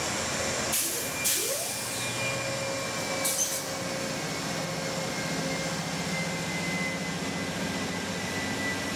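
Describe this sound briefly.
Amtrak passenger train, a diesel locomotive and bilevel Superliner cars, rolling slowly past: steady diesel engine and wheel-on-rail noise.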